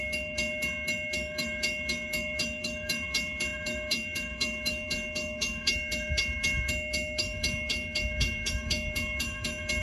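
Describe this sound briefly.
A train sounds two blasts.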